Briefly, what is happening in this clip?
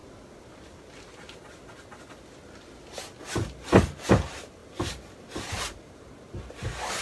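A cluster of short knocks and rubbing sounds against a painting canvas.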